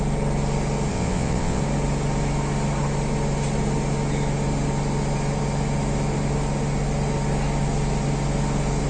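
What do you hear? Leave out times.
Steady electrical hum of a stationary Siemens C651 train's air conditioning and onboard equipment, heard inside the car with the doors open.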